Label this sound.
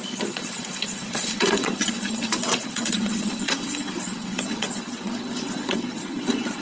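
food preparation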